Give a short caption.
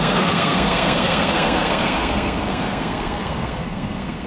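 Airbus A350-900's Rolls-Royce Trent XWB turbofans at takeoff power.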